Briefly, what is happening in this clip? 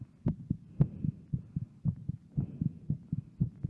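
A woman's heartbeat picked up through a microphone on the chest, beating quickly and evenly over a steady low hum. The rate is raised from exercise, still recovering after a workout.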